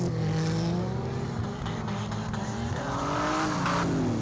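Demolition-derby car engines revving, their pitch rising and falling as the drivers accelerate and back off. About three seconds in there is a second of hissing noise that cuts off sharply near four seconds.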